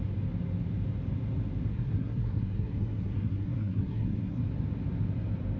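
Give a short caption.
Airbus A320neo jet engines at climb power heard from inside the cabin: a steady low rumble with a few steady droning tones over it.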